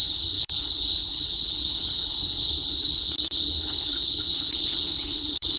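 A steady high-pitched buzzing drone with no rhythm, cutting out briefly twice.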